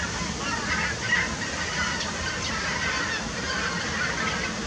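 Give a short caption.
A migrating flock of wild geese calling in flight, many short honking calls overlapping throughout.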